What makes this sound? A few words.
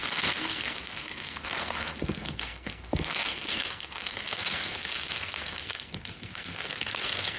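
plastic bag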